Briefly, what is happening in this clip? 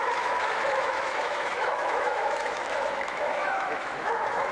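Steady crowd hubbub of many voices mingling in a large hall, with no single voice standing out.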